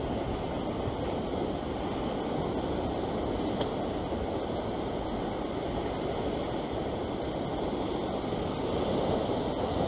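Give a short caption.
Ocean surf breaking and washing over a rock shelf: a continuous rush of water that swells louder now and then as each wave comes in.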